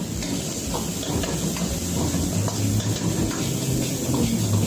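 Chopped onion and capsicum sizzling as they are sautéed in a wok. A steel ladle scrapes and clinks against the pan again and again as it tosses them.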